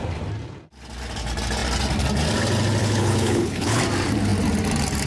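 Classic American muscle-car engine running close by, its note rising briefly about three seconds in. The sound fades out and back in about a second in.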